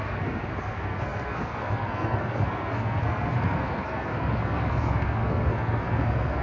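Steady rumble of nearby road traffic, growing louder about halfway through.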